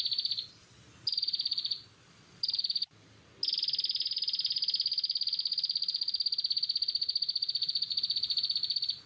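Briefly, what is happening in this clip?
Katydid (belalang kecek) stridulating in a repeating pattern.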